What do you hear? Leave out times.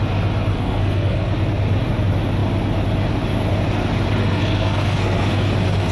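Approaching Norfolk Southern freight led by GE Dash 9-40CW diesel locomotives: a steady low rumble that grows as the train nears.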